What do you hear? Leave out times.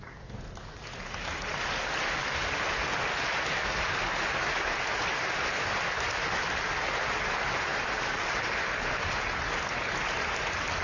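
Theatre audience applauding the conductor's entrance into the orchestra pit.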